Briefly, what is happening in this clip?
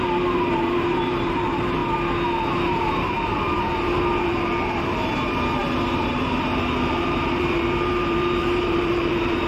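Fire engine sirens over a steady rushing hiss.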